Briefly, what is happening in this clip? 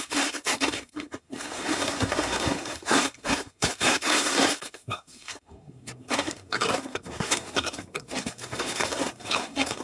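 Dry wood-wool packing and paper rustling and crackling as hands stuff it into a paper-lined laundry basket.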